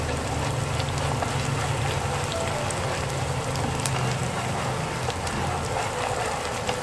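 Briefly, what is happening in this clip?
Chili sate paste sizzling steadily in hot oil in a frying pan while it is stirred, with a few light clicks of the stirring utensil.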